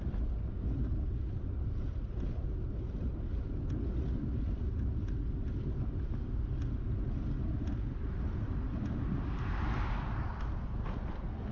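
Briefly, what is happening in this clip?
Steady wind rumble on an action camera's microphone while riding.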